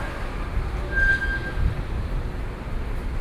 Tianxiang Rd., Zhongshan Dist. - Walking at night in a small way
Walking at night in a small way, Traffic Sound
Please turn up the volume a little. Binaural recordings, Sony PCM D100+ Soundman OKM II
Zhongshan District, Taipei City, Taiwan, April 2014